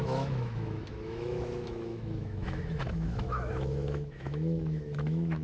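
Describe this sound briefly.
An off-road truck's engine revving hard on a steep dirt-trail hill climb, its pitch rising and falling as the throttle is worked.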